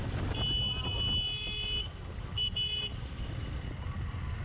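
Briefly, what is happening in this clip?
Motorcycle riding along a rough road, with a steady low rumble of engine and wind.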